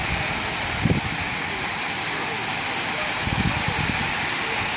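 Steady wet hiss of many bicycle tyres on rain-soaked tarmac as a stream of cyclists rides past, with low rumbles about a second in and again past the middle.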